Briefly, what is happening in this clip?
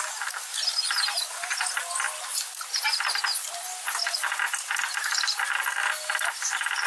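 A brush scrubbing caked grime off the front of an engine block: a steady run of short, scratchy strokes.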